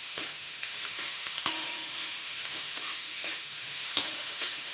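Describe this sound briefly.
Onions, green chillies and freshly added garlic and ginger sizzling in hot oil in a wok, with a metal spoon stirring and scraping through them.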